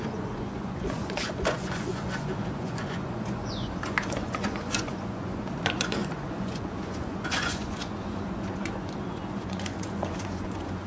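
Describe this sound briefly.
Plastic skincare bottles and tubes being picked up and set down on a metal-mesh cart shelf: scattered light knocks and clicks.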